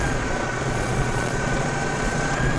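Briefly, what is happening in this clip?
Tractor engine running under load while pulling a mouldboard plough through wet soil, with a steady high whine over the engine note.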